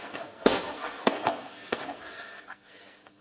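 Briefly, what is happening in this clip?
Gloved punches landing on a heavy punching bag.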